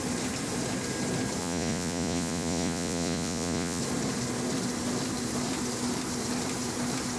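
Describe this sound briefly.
Heidelberg Printmaster PM 46-2 sheetfed offset press running: a steady, fast mechanical whirr and hiss over a constant low hum.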